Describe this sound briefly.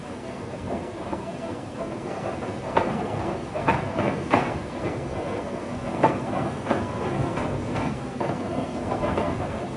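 Electric passenger train running, heard from the driver's cab. The wheels clatter in irregular clicks over the rail joints, over a steady rumble and a low steady hum.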